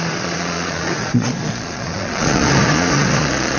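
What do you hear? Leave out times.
Heavy truck diesel engine idling steadily.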